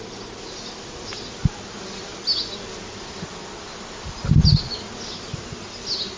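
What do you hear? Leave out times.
Honey bees on a comb frame lifted out of a mating nuc, giving a faint steady buzz.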